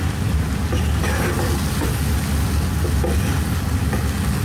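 Wooden spatula stirring par-cooked basmati rice in a nonstick pot: soft scrapes and taps every second or so, over a steady sizzle from the masala cooking underneath.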